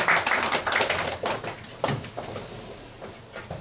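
A small audience clapping, dense at first and thinning out over the following few seconds.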